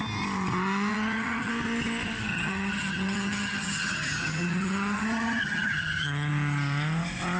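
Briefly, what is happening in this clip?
BMW E36 318is 1.8-litre four-cylinder engine revving hard while the car drifts.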